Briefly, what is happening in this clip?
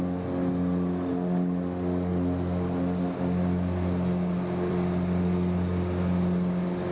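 Piper Seneca II's twin turbocharged Continental six-cylinder engines and propellers at takeoff power, heard inside the cabin through the takeoff roll and climb.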